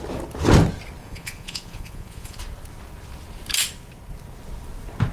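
Revolver being handled: scattered small metallic clicks, with a soft knock just under a second in and a sharper click near four seconds in.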